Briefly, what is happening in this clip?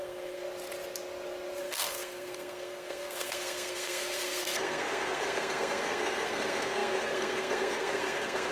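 Steady kitchen hum with two held tones, broken by a handful of sharp clicks and taps while batter is piped onto a tray.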